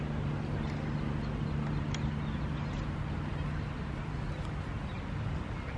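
Outdoor ambience with a steady low motor hum, like a distant engine running, that fades out about three and a half seconds in. Two faint sharp clicks sound early and midway.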